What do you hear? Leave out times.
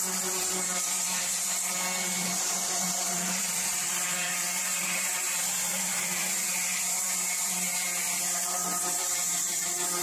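Electric random orbital sander running against the painted cast-iron underside of an old claw-foot tub, grinding off rust and flaking paint.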